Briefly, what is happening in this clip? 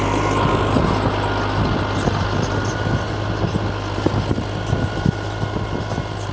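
Fiat 480S tractor's three-cylinder diesel engine running steadily under load as it pulls a 13-tine cultivator through the soil.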